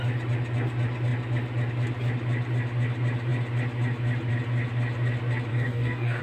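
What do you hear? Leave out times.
A steady low hum.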